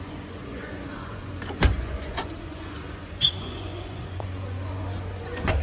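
Paddle latches and doors of a soundproof generator enclosure being worked: a sharp clunk about one and a half seconds in as a door is unlatched and swung open, a few lighter clicks, and another latch clunk near the end, over a steady low hum.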